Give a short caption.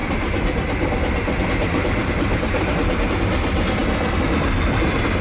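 A railroad train running.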